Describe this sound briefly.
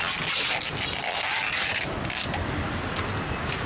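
Busy market-street ambience: motor traffic running past with a steady low rumble, mixed with scraping, a few sharp clicks and faint voices.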